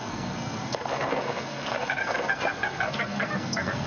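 A bird's quick run of short chirps in the second half, over a steady low hum.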